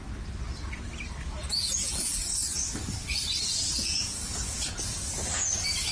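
Baby monkey squeaking, a run of short high-pitched chirps and squeals starting about one and a half seconds in, over a low rumble of handling noise.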